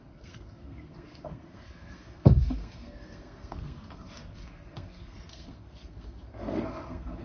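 Plate-loaded iron dumbbells handled during a workout: one heavy thud about two seconds in, with light clicks and knocks around it. A short rush of noise and a sharp click come near the end.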